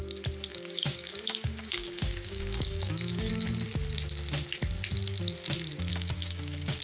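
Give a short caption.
Food frying in hot oil in a pan: a steady sizzle with scattered crackles and pops.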